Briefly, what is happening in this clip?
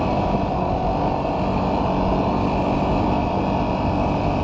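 Yamaha YFZ450R's single-cylinder four-stroke engine running under way on a test ride, its throttle position sensor just adjusted to cure a low-throttle bog.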